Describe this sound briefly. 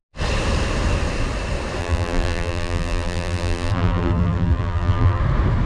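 Wind buffeting the microphone of a camera carried on a moving bicycle, a loud rumbling rush mixed with road noise.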